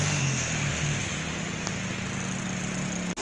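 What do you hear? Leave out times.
A Jakarta–Bandung high-speed train passing on the viaduct: a rushing whoosh with a low hum.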